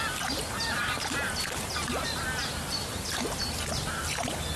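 Birds calling: a quick series of short, wavering calls in the first two seconds, then a few brief high whistles, with scattered light clicks.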